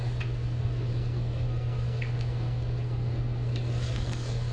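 A steady low background hum, with a few faint light clicks from a screwdriver setting the small screw in a ceiling fan's hanging ball.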